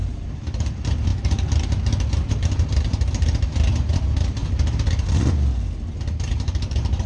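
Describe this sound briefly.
Drag-race car's engine running with a rough, choppy beat.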